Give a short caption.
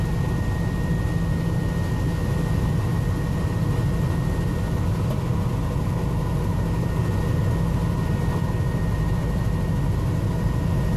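Helicopter engine and rotor noise heard from inside the cabin in flight: a loud, steady drone with a heavy low hum and a few steady whining tones over it.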